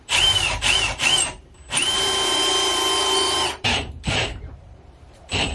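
Cordless drill driving screws into 2x4 lumber. It starts with three short trigger bursts that rise and fall in pitch, then runs steadily for about two seconds as a screw sinks, and ends with a few more short bursts.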